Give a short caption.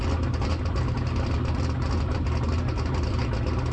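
Race car's V8 engine coming off the throttle and winding down at speed, with wind rush.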